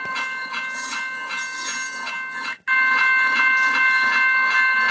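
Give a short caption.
Diesel locomotive's bell ringing steadily and repeatedly as the locomotive rolls slowly toward the listener at the head of a freight train.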